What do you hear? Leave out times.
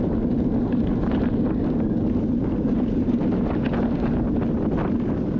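Steady, loud rolling noise of a gravity luge cart's wheels on a concrete track at speed, with wind rushing over the microphone.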